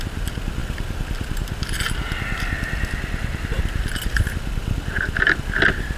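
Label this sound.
padlock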